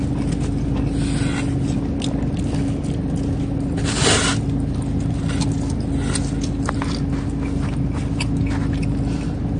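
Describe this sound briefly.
Close-up mouth sounds of a person biting and chewing pan pizza, with crunches of the crust.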